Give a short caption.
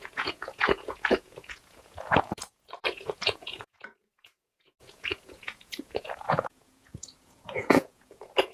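Close-miked chewing of boiled eggs in spicy tteokbokki sauce: soft, wet mouth sounds in runs of quick small clicks, broken by short pauses.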